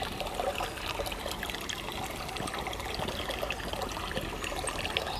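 Shallow stream trickling and babbling steadily over a pebbly bed.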